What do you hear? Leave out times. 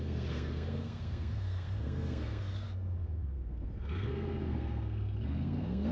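An off-road vehicle's engine revving hard under throttle.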